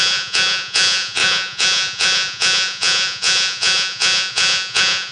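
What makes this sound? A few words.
hammer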